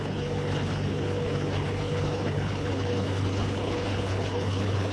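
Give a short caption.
Madrid Metro train at a station.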